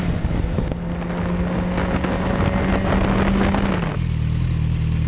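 Motorcycle engine pulling steadily at road speed with wind rush, a faint whine slowly rising in pitch. About three and a half seconds in it switches abruptly to the engine idling steadily with no wind.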